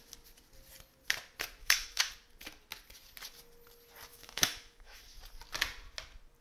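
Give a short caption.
Tarot cards being dealt one at a time onto a tabletop: an irregular run of soft card slaps and slides.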